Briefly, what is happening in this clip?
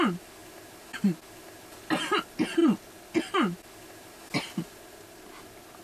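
A woman coughing hard in repeated fits.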